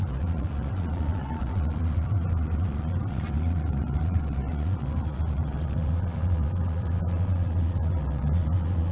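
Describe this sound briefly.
A large vehicle's engine idling steadily: a continuous low rumble with a faint steady whine above it.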